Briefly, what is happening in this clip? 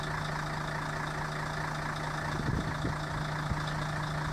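Heavy machinery of a gantry crane running with a steady low hum as the crane grips and lifts a semi-trailer.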